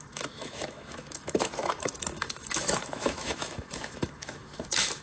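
Plastic shrink wrap crinkling and tearing as it is worked off a cardboard trading-card box, with scattered crackles and one sharp, louder crackle near the end.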